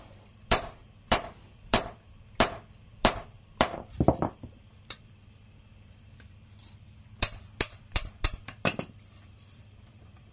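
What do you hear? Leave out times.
Hand hammer striking a red-hot parang blade of leaf-spring steel on a steel anvil, each blow a sharp ringing clang.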